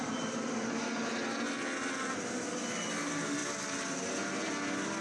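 A pack of Legends race cars racing past through a corner, several of their Yamaha motorcycle-derived four-cylinder engines running hard at once, with engine notes overlapping and rising and falling in pitch as the cars go by.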